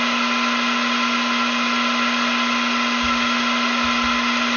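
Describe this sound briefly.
Steady machine hum and whir made up of several constant tones, unchanging throughout and cut in and out abruptly.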